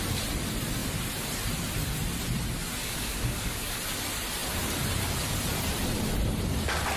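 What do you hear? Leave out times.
Thunderstorm: steady rain under low rumbling thunder.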